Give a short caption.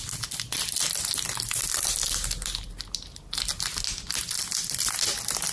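Sticky slime and a clear plastic wrapper handled by hand: a run of crackling, crinkling and tearing noises with sharp pops.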